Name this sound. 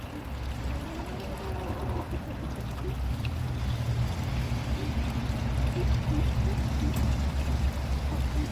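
running water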